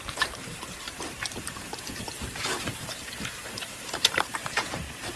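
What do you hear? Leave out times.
A pig licking and chomping at an ice lolly: scattered wet smacking clicks, with a little water sloshing in a paddling pool.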